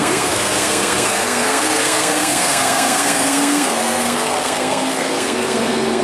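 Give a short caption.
Drag-racing cars launching at full throttle and running down the strip, their engines climbing in pitch and dropping back at each gear change.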